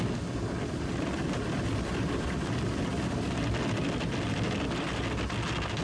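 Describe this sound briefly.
Automatic car wash machine running over the car, a steady rushing hiss of water spray and machine noise heard from inside the car.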